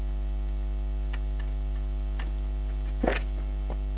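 Steady electrical mains hum with a few faint, scattered clicks; the loudest click comes a little past three seconds in.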